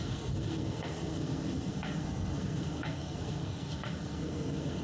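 A race start countdown timer ticking once a second, a short sharp tick each time, over a steady low rumble.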